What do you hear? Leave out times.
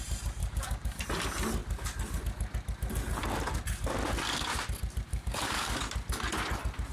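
Ursus C-330 tractor's two-cylinder diesel engine running with a steady low chugging beat while a tractor-mounted excavator arm breaks down an old wooden shed. Timber boards crack, splinter and crash in several loud bouts as the shed gives way.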